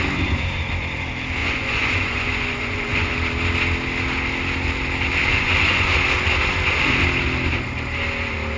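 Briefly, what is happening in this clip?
Sport motorcycle engine running under way.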